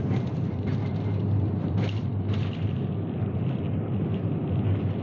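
Small mine train running along its track through a tunnel, heard from aboard an open carriage: a steady low rumble with a few short clicks and knocks, the loudest about one and a half seconds in.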